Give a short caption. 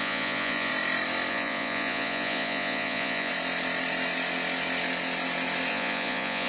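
CNC wood lathe running steadily as its cutter turns a long round wooden spindle: a constant machine whine of several fixed tones over the hiss of the wood being cut.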